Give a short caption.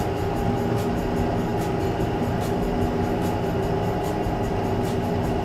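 Tractor and KUHN round baler running steadily while the baler picks up windrowed hay: an even mechanical drone with several steady tones over a low rumble.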